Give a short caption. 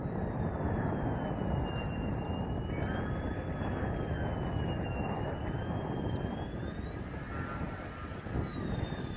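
Mitsubishi F-2's single General Electric F110 turbofan on final approach: a high engine whine that wavers up and down as thrust is worked in gusty wind.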